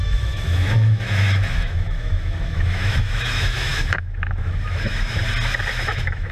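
Off-road trial vehicle's engine running hard under load, heard from inside the open cab, with loud rushing stretches of noise as the vehicle churns through mud.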